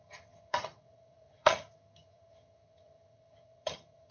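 Metal spoon knocking and scraping against a frying pan while stirring mince and tomatoes: about five sharp clicks, the loudest about one and a half seconds in, over a faint steady hum.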